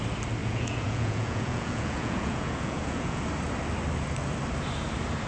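Steady rumble of distant road traffic with a low hum underneath, and a few faint clicks.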